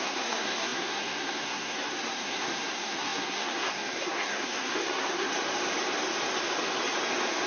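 Oil frying in a large wok, a steady sizzling hiss, with one light knock about three and a half seconds in.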